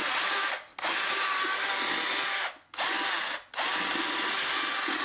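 Cordless drill with a mixer beater in its chuck, whirring inside a pumpkin as it churns out the pulp and seeds. The trigger is let go and pulled again three times, and each restart rises in pitch as the motor spins up.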